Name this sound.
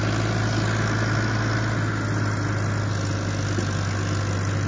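tractor engine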